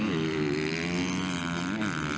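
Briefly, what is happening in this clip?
Several motocross bike engines revving hard as the bikes ride laps of a dirt track, their pitch rising and falling over and over as the riders open and close the throttle.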